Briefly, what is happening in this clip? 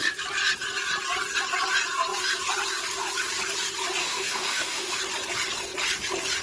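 Buffalo milk squirting from the teats into a steel pail during hand milking.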